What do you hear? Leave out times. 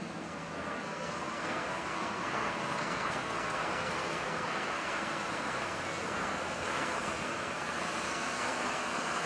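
Road traffic.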